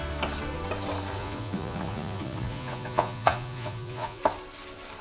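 Spatula stirring and tossing noodles and scrambled egg in a frying pan, with a light sizzle from the hot oil. The spatula scrapes and knocks against the pan a few times after the middle.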